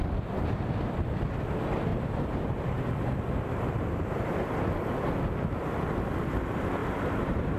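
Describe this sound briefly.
Wind noise buffeting the microphone of a moving motorcycle, over the bike's engine and tyre noise on the road.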